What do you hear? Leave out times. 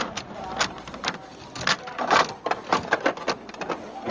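Coin-operated capsule toy (gashapon) vending machine's handle being turned, its mechanism giving a run of irregular clicks and knocks.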